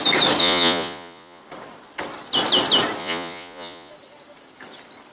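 A small bird chirping in quick runs of three or four short high notes, twice, each run over a faint burst of noise lasting about a second.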